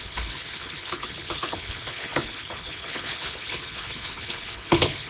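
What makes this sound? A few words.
scrubbing brush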